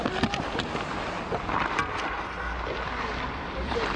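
Ice hockey skates carving and scraping across the ice, heard close up on a body-worn action camera, with several sharp clacks of stick and puck in the first second and another about two seconds in.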